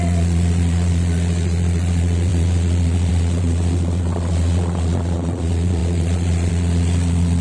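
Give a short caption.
Ferry bumboat's diesel engine running steadily under way, a deep drone, with wind buffeting the microphone and the rush of the wake.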